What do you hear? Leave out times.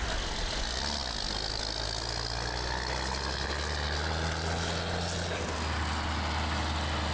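John Deere 9520 tractor's diesel engine working as it pulls a chaser bin.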